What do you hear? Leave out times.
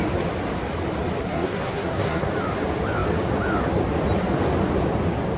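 Ocean surf breaking and washing on a beach in a steady rushing noise, with wind buffeting the microphone.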